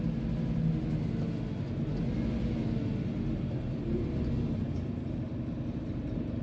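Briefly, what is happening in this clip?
Rear-engined 2010 Scania K230UB bus's diesel engine running as the bus drives, heard from the rear seats inside the cabin.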